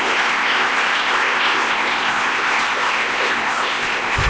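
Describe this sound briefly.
Concert audience applauding steadily.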